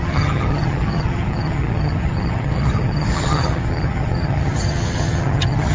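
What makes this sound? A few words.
insect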